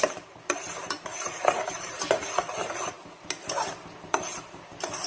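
A metal spoon stirring black sesame seeds through thick, hot jaggery syrup in a pan. Irregular scrapes and knocks against the pan come several times a second, over a faint sizzle.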